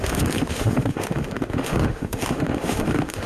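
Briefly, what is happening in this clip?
Hurried footsteps crashing through dry brush and fallen branches: irregular crunching, rustling and twig snapping, mixed with knocks and thuds from the jostled camera.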